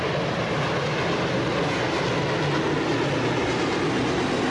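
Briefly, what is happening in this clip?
Reading Blue Mountain and Northern steam locomotive No. 425 approaching and crossing a bridge, its rumble growing steadily louder.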